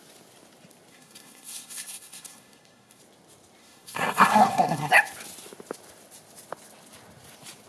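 Shetland sheepdogs at play; one bursts into a short flurry of barking about three and a half seconds in, lasting about a second.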